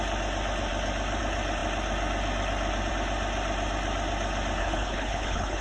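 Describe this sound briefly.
Large engine running steadily at idle, with a low hum underneath.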